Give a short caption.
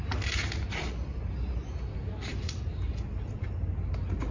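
A person's kung fu movements: about half a dozen short rustles and scuffs of clothing and feet on asphalt.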